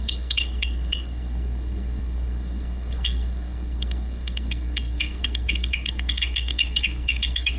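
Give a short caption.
Bat echolocation calls made audible by a Batseeker 4 bat detector: rapid trains of dry clicks.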